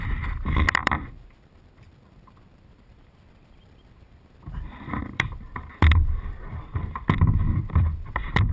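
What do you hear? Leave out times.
Knocks, bumps and scrapes on a plastic kayak hull, with rumbling handling noise, picked up through the hull by a camera mounted on the bow deck as the kayak is handled and climbed into. The sound comes in several loud stretches separated by quiet gaps.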